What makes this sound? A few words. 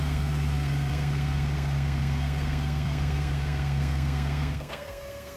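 engine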